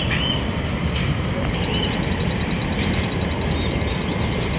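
Small birds chirping, a few short calls near the start and about two seconds in, over a steady low rumble.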